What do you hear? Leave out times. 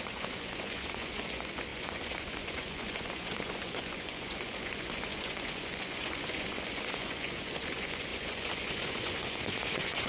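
Steady rain: an even hiss of falling rain with many small drop ticks.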